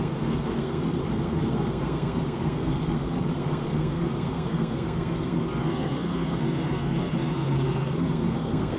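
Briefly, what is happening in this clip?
Single-straw packaging and printing machine running with a steady mechanical hum.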